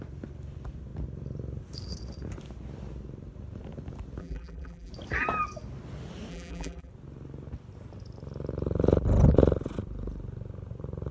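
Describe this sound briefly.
Domestic cat purring steadily close to the microphone.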